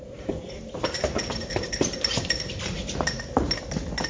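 Irregular light metallic clinking and jingling: many small clicks that start about a second in, over a faint high ringing.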